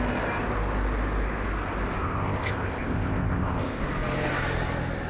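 Passing road traffic: a low engine rumble with tyre noise, swelling as vehicles go by. A single sharp click comes about two and a half seconds in.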